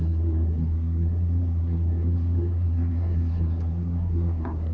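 Boat engine running steadily, a constant low drone.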